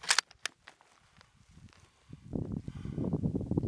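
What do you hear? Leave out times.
Rifle shots from a bolt-action military rifle.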